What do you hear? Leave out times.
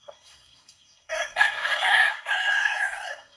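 Rooster crowing.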